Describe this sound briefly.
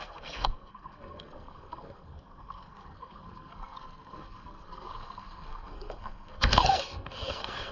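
River water splashing and lapping close to the microphone as hands work in the water and hold a landed American shad, with scattered small splashes and knocks.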